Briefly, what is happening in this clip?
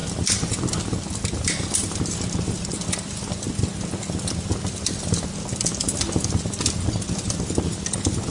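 Campfire wood burning and crackling: irregular sharp pops and ticks over a faint, steady low rumble.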